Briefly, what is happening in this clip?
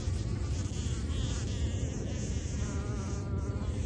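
Bumble bees buzzing at partridge pea flowers: a steady low hum.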